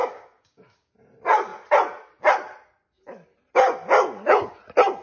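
Chocolate Labrador barking at a person, about eight short, sharp barks with brief gaps between them, coming quicker in the second half: demand barking for a treat.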